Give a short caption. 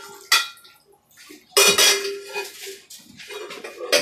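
A metal spoon clinking and scraping against a frying pan as curry sauce is stirred, with water poured from a pot into the pan and the liquid rushing and bubbling.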